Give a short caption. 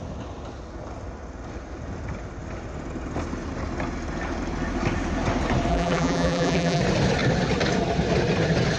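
The 1927 M-1 gas-electric motor car runs past with a caboose in tow.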